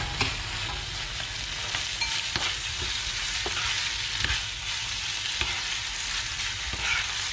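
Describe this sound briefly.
Thick noodles in black bean sauce sizzling in a frying pan while a metal spoon stirs and tosses them, with frequent clicks and scrapes of the spoon against the pan.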